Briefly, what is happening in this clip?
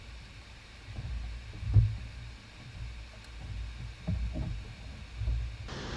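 Rushing river water in the turbulent tailwater below a dam spillway. It starts as a low rumble with a few thumps.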